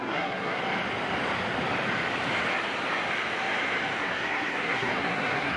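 Thunderbird limited express electric train passing at speed: a steady rush of wheel and running noise that builds about half a second in and then holds as the long train goes by.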